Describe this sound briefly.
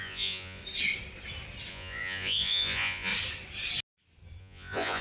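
Small birds chirping intermittently over a low steady background hum.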